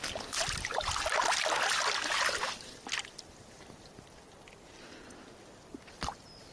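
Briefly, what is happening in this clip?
Water sloshing and splashing.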